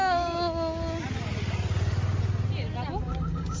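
A vehicle engine idling in the street, a low steady rumble, under voices: one long drawn-out falling note in the first second, then talk near the end.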